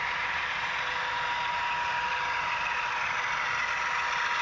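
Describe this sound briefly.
HO scale model train running on the layout's track, its DCC sound decoder playing diesel locomotive engine sounds through the model's small onboard speaker over the rumble of the wheels.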